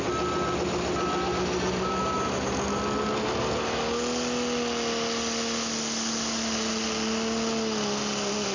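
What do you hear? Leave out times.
Limited Pro Stock diesel pickup at full throttle pulling a weight-transfer sled, the engine held at a steady high pitch.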